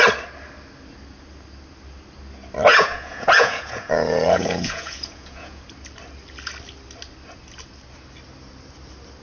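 An 8-month-old dog barking three times, the second and third barks close together, in a high voice that still sounds like a puppy's. After the third bark comes a lower, drawn-out call lasting about a second.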